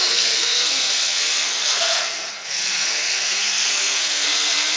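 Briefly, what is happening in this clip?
Silverlit Sky Blade toy RC helicopter's small electric motors and rotors running, a high-pitched whine over an airy whir.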